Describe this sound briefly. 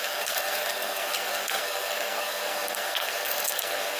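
A few faint, scattered clicks and light metallic rattles from a thin roller chain and guide wire being handled by hand.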